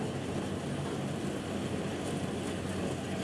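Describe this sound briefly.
Rice combine harvester's diesel engine running at a steady, unchanging pitch, with a dense mechanical noise over it.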